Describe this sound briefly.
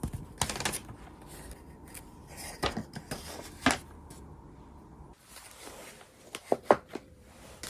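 Paper wrapping and packaging being unfolded and handled by hand: irregular crinkling and rustling in spells.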